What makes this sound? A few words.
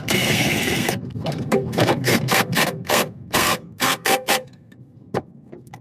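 impact wrench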